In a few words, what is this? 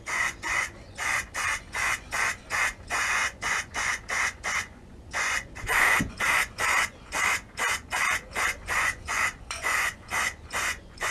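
spray paint can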